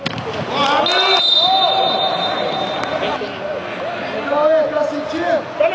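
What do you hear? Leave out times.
Footballers shouting and calling to each other on the pitch.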